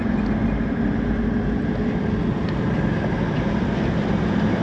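Steady engine and road rumble inside the cabin of a Toyota LandCruiser Troopcarrier on the move.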